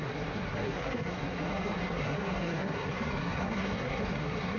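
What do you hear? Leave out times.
New Holland TC33D compact tractor's three-cylinder diesel engine running steadily as the tractor moves slowly forward.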